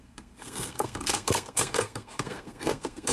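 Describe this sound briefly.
Hands opening a doll's cardboard box with its plastic window: irregular clicks, taps, rustles and crinkles of card and plastic being pulled apart and handled.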